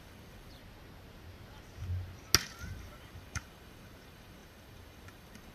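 A sharp smack of a hand striking a beach volleyball, just after a short low thud, then a second, weaker hit about a second later.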